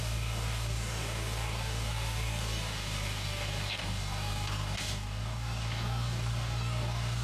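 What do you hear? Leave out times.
JCB backhoe loader's diesel engine running at a steady pitch as the machine drives and levels soil with its front bucket.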